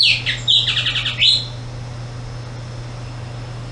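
Bullock's oriole singing one short phrase in the first second and a half: a few slurred whistles followed by a quick run of clipped notes.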